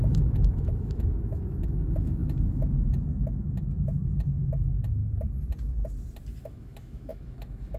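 Road and engine rumble inside a moving car, easing off about five and a half seconds in as the car slows. Through it a turn signal ticks steadily, about one and a half ticks a second.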